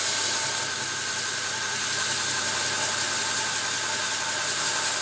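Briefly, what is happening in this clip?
Electric belt grinder running with its abrasive belt grinding a forged steel spear, a steady hum with a dense grinding hiss.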